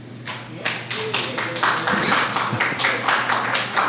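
An audience in a council chamber stirring after a vote: a run of scattered clapping mixed with murmured voices and movement, starting about a second in after a quiet moment.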